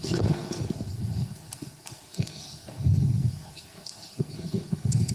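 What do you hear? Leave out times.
Microphone handling noise: irregular clicks, knocks and soft low thuds and rubbing as a small clip-on or headset microphone is taken off and fitted onto a jacket.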